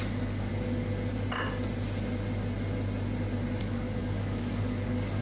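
Steady low hum of a running kitchen appliance, with one brief light clink about one and a half seconds in.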